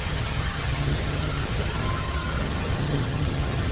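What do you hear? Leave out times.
Steady hiss of falling water from an artificial rain shower and waterfall in a rainforest exhibit.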